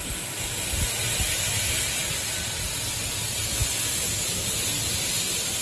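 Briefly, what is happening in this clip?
Small steam locomotive venting steam with a steady hiss.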